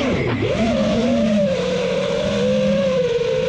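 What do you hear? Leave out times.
FPV racing drone's motors and propellers whining, the pitch rising and falling constantly with throttle.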